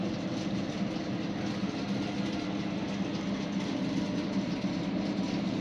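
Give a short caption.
A steady low mechanical hum, like an engine or machine running, unchanging in pitch and level.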